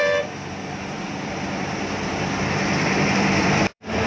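A short, steady-pitched vehicle horn blast cuts off about half a second in. The drone of the Rajadhani A/C bus's engine and road noise, heard from inside the front of the bus, then grows gradually louder until the sound drops out abruptly for a moment near the end.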